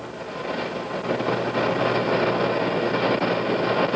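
Steady mechanical rumbling noise at the launch pad that builds over the first second and then holds evenly.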